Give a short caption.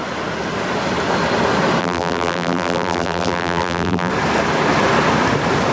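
Wind buffeting the microphone, with the rushing wash of a passing motor cargo ship's wake and propeller water along the canal bank.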